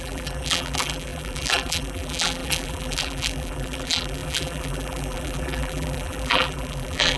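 A tarot deck being shuffled and handled: a run of irregular sharp card clicks, the two loudest near the end.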